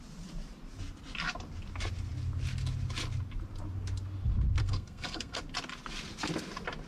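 Scattered light clicks and taps of hands working on a small plastic air-purifier unit, fitting its magnets and bolts. A dull thump comes about four and a half seconds in, over a faint low hum.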